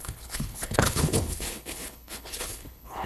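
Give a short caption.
Cardboard box of a tower speaker being rolled over and pulled off the plastic-bagged speaker.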